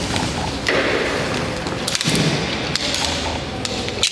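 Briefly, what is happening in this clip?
Metal rope-access hardware (carabiners and a rope device) clicking and clanking as it is handled, several sharp clicks.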